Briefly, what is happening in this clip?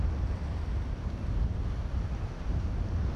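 Steady wind rumbling on the microphone over the wash of breaking waves and surf.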